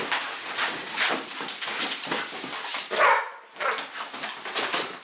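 Labradors ripping and scratching at a large cardboard box: irregular tearing, scraping and crumpling of cardboard, with a dog giving one short cry about three seconds in.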